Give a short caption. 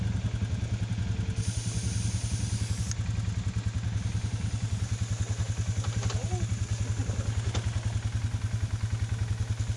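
Dirt bike engine idling steadily.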